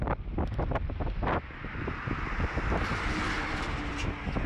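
Wind rushing and buffeting on the microphone of a phone filmed from a moving vehicle, over a steady rumble of road and engine noise.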